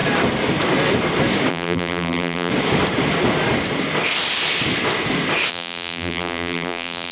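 Vintage multi-cylinder stationary diesel engine running with a steady, dense mechanical clatter. About four seconds in, a loud hiss begins, coming in bursts of about a second, roughly every second and a half.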